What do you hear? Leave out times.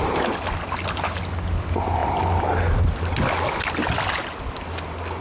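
Flowing river water with a low rumble of wind on the microphone.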